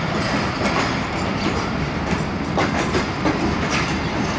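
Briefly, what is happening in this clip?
Pakistan Railways passenger coaches rolling past along the platform, wheels clicking over rail joints over a steady rumble.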